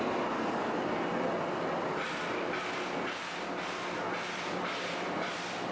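Steam locomotive hissing steadily; about two seconds in, a rhythmic hissing begins and keeps on at about two pulses a second.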